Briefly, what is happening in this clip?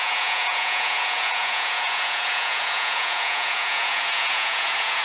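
Circular saw starting up.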